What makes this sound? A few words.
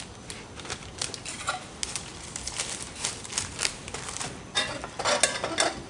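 metal utensils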